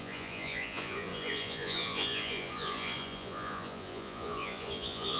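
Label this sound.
birds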